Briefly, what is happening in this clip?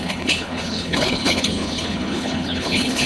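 A steady mechanical hum runs under light scattered clinks and taps from steel dog feeding bowls on a tiled floor as dogs feed and move around them.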